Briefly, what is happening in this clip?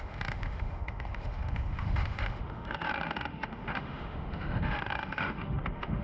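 River water sloshing and gurgling right at the microphone around a wading angler, with wind rumble.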